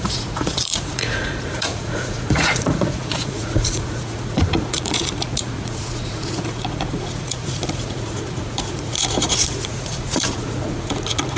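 Scattered light clicks and taps of metal tweezers picking up a small surface-mount chip and setting it onto a circuit board, the loudest about half a second in, over a faint steady low hum.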